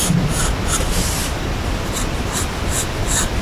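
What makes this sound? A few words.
pencil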